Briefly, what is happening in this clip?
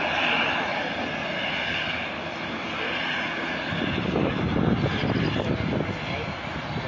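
Airbus A320 airliner's jet engines heard from a distance on final approach, a steady whine and rush.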